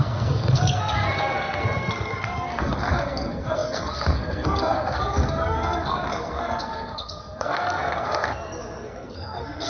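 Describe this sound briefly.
Live courtside sound of high school basketball in a large gym: the ball bouncing on the hardwood court, with indistinct voices of spectators and players throughout.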